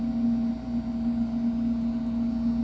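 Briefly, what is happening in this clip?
A steady low hum, one unchanging tone with fainter higher overtones.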